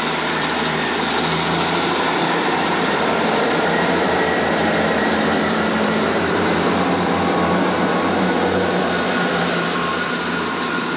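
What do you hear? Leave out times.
Class 158 diesel multiple unit's underfloor diesel engines working as it pulls away from the platform.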